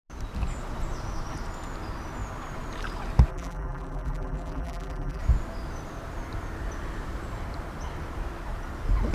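Lakeside ambience: small birds chirping over a steady low rumble of wind on the microphone, broken by a few brief low thumps, the loudest near the end.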